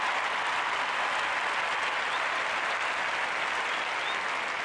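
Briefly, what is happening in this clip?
A crowd applauding with steady clapping.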